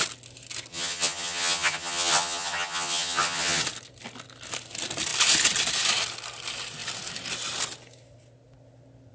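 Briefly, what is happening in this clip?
Tissue paper crinkling and rustling as it is pulled back and items are lifted out of a cardboard box, with sharp crackles and a couple of short pauses.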